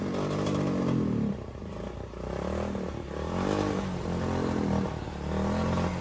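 Motorcycle engine running in a workshop and being revved in a series of throttle blips, its pitch rising and falling about five times. The first rev is longer, and the sound stops abruptly near the end.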